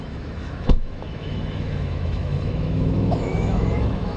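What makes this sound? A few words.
car door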